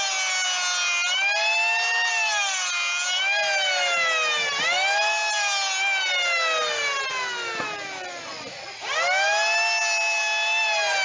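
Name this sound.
electric planer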